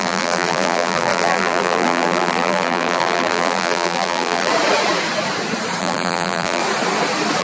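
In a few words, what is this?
surf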